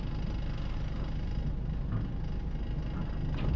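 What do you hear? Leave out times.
Sailboat's inboard diesel engine running steadily at low revs while motoring slowly.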